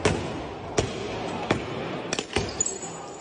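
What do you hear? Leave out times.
About eight or nine sharp bangs at irregular intervals, echoing through a shopping mall, over a background of crowd voices.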